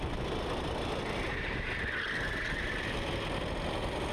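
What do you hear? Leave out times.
Go-kart engine running hard, heard on board with wind buffeting the microphone, its pitch wavering up and down as the kart speeds along and through corners. A few short higher-pitched sounds rise above it now and then.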